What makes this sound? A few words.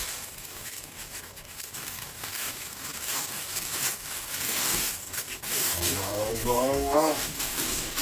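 plastic bag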